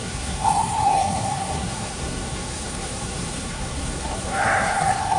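Owl hooting twice: two drawn-out calls of about a second each, sagging slightly in pitch, the second starting rougher. Underneath is a faint steady hiss.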